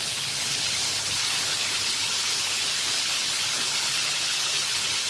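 Chicken strips deep-frying in a pot of hot oil on a propane turkey fryer: a steady, even sizzle and bubbling of the oil.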